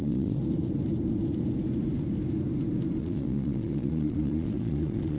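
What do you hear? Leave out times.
Steady low rumble of jet engines and rushing air, heard from inside the cabin of a jet airliner in flight.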